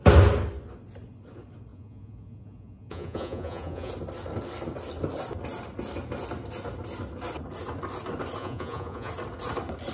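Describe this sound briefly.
A generator fuel tank is set down onto its steel frame with two knocks.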